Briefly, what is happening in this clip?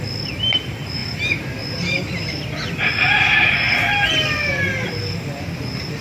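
Rose-ringed parakeet calling at its reflection.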